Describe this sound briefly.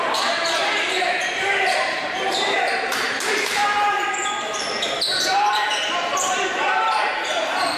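A basketball bouncing and being dribbled on a hardwood gym floor, many short knocks through the whole stretch, with shouts and chatter from players, benches and spectators echoing in the large gymnasium.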